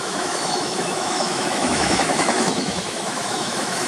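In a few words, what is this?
freight train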